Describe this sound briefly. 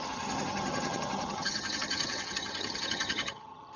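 Wood lathe running while a hand-held turning tool cuts a spinning wooden vase blank: a steady hiss and scrape of the cut over the machine's hum, dropping away briefly several times.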